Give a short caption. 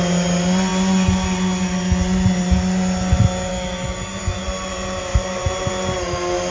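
The electric motors and propellers of a HobbyKing C3 tricopter running, a steady whine whose pitch wavers up and down with the throttle as it lifts off and flies low.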